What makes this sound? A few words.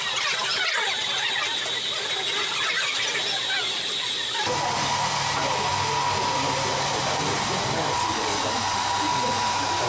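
hair dryer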